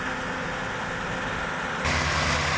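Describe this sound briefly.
Cat Challenger 55 tracked tractor's Caterpillar 3126 diesel engine running steadily under load while pulling a disk harrow and packer through the soil.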